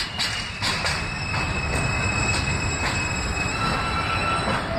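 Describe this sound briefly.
New York City subway train braking into a station.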